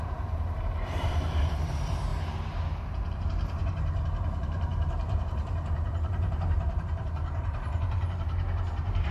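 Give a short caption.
Deep, steady low rumble from the Mirage volcano's sound system as the show builds toward the eruption.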